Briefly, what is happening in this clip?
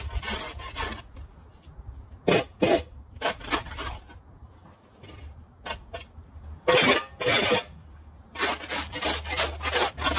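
Irregular scraping and rubbing strokes, some sharp and loud, over a low steady hum.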